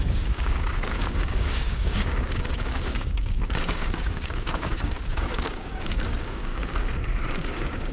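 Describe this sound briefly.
Wind rushing over the on-bike camera's microphone as a Rocky Mountain Maiden downhill mountain bike rides fast down a dirt trail, with tyre noise on the dirt and chain and frame clatter from the bumps.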